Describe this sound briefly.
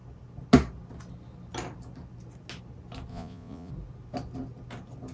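Thin laser-cut plywood model parts being pressed out of their sheet and fitted together.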